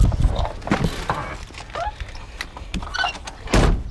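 Clicks, rustling and knocks of a person moving about and climbing out of a car's driver's seat, with one loud thump near the end.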